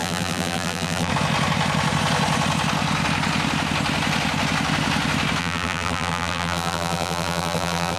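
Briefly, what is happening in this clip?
Single-cylinder diesel tractor engine running steadily, driving a corn-puff extruder, with a fast even pulse.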